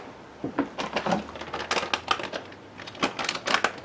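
Cardboard box of dry fish-fry breading mix being handled and opened over a bowl: a quick, irregular run of small clicks, crackles and rustles starting about half a second in.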